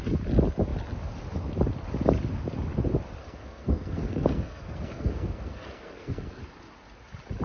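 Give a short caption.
Wind buffeting the microphone: a low rumble that surges in gusts and eases off several times.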